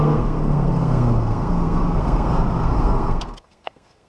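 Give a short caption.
Scion FR-S flat-four engine, with an unequal-length Borla header, high-flow cat, resonator delete and Corsa sport muffler, heard from inside the cabin under hard acceleration.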